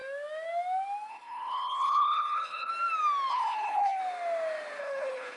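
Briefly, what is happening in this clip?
Ambulance siren on a slow wail.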